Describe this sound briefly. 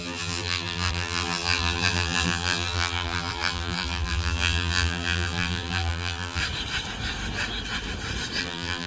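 A train running close by on the track.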